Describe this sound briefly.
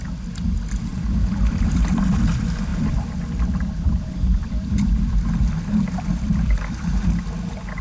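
Water slapping and lapping against the hull of a Hobie sailing kayak, with scattered small clicks.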